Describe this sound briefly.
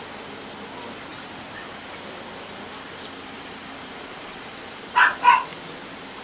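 A dog barking in short, sharp barks.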